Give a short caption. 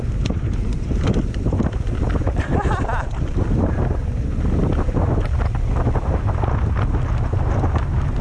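Heavy wind rushing over the microphone of a downhill mountain bike speeding along a rough dirt track, with many small knocks and rattles from the bike over bumps.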